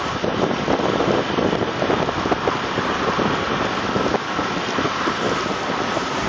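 Wind rushing and buffeting on a microphone held out the window of a moving pickup truck, mixed with the truck's driving noise, with a faint steady whine underneath.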